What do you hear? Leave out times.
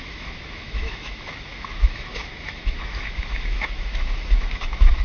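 Walking heard through a GoPro in its housing.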